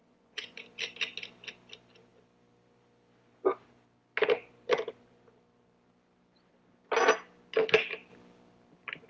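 Steel router bit parts (cutters, spacers, bearing and nut) clinking and clicking as they are stacked on the arbor, followed by a socket wrench fitted onto the arbor nut. A quick run of small clicks about half a second in, a few sharp clinks around the middle, and two longer metal rattles later on.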